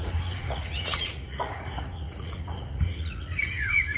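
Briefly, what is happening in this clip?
Birds calling in short chirps.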